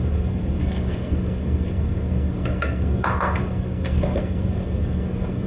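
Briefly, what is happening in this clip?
A plastic measuring cup scooping dry waffle mix from a cardboard box.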